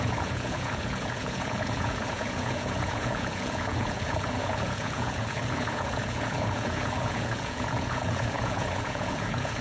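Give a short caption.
A big flush of water rushing through a PVC drain line and running out along a dirt trench, testing that the line is clear.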